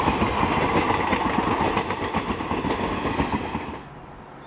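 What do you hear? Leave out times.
Passenger train running past at speed, its wheels clattering over the rail joints.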